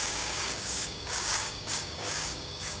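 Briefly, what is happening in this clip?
A paintbrush scrubbing weathering powder into a black-painted model roof panel.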